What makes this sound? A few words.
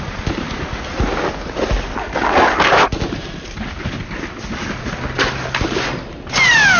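gunfire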